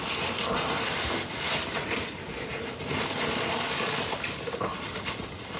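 The tail of a forceful nose blow into a paper towel right at the start, then soft rustling and crinkling of the paper towel as it is folded. A second, shorter nose blow into it near the end.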